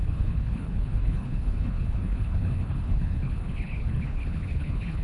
Taipei Botanical Garden, Taiwan - In the Park
in the park, Sony PCM D50 + Soundman OKM II
4 June 2012, ~18:00